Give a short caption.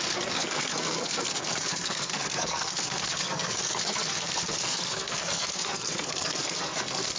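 Hail pelting down hard: a loud, dense, steady rattle of countless small impacts.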